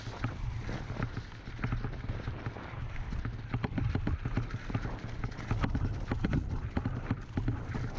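Mountain bike running downhill over rough singletrail: tyres rumbling on the ground, with a steady stream of knocks and rattles from the bike over bumps.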